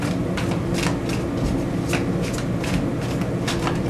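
A deck of tarot cards shuffled by hand, the cards slapping and sliding against each other in quick, irregular clicks. A steady low hum runs underneath.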